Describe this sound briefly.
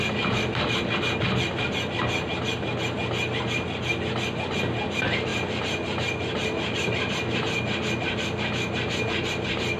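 Saw blade drawn back and forth by hand through a dense block of binaluto: a steady rasping stroke after stroke.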